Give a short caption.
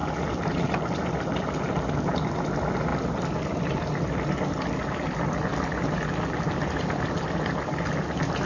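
Pots of green beans and potatoes boiling on a stove.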